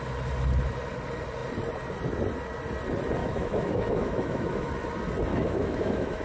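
Kubota DC-105X rice combine harvester's diesel engine running steadily under load as the crawler machine climbs over a high paddy bund.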